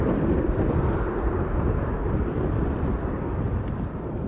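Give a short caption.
Jet engines of a departing Airbus A330-300 airliner climbing away at takeoff power.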